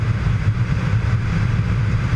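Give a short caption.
Touring motorcycle cruising at a steady highway speed, heard from a camera mounted on the bike: a constant low engine drone under an even rush of wind and road noise.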